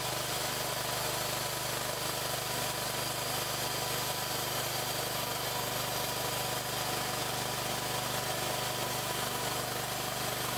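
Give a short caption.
The petrol engine of a two-post bandsaw sawmill running steadily at speed while its band blade cuts lengthwise through a log.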